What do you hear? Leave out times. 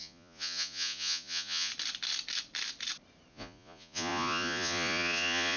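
Electric hand mixer whipping heavy cream in a glass measuring cup to make butter.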